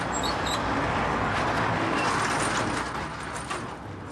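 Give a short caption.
Street traffic: a road vehicle passing close by.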